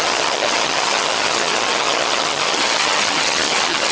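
Steady rush of a waterfall cascading onto rocks and a pool.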